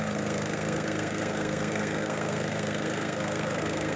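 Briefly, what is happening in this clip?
Cobra M41C push mower's 98.5cc Cobra DG350 petrol engine running steadily just after being pull-started.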